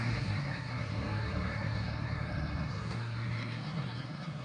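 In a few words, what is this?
vehicle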